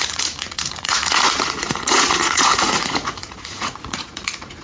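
Foil wrapper of a 2019 Panini Prizm football card pack being torn open and crinkled by hand, with the loudest crackling about a second in and again around two seconds in, tapering off.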